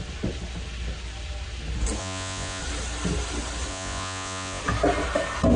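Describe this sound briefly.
Clinks and knocks of a utensil and a plastic pitcher of tea being stirred and handled at the sink, over a faint sizzle of chicken frying.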